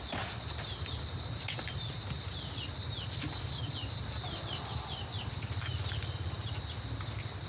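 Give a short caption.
Steady high-pitched chorus of insects.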